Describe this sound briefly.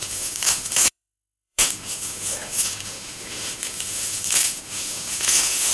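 Scissors snipping and crunching through packing tape and a cardboard box, with crinkling of tape and plastic wrap, in irregular cuts and sharp snaps.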